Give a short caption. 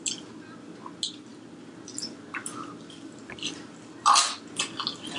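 Wet mouth sounds of someone eating a deep-fried egg roll dipped in sauce.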